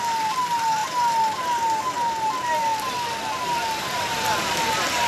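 Emergency vehicle siren sounding a quick falling wail that repeats about twice a second.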